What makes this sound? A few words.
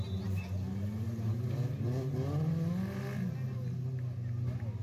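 car engine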